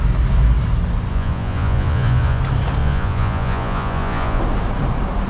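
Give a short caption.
Kick scooter wheels rolling over a paved footpath.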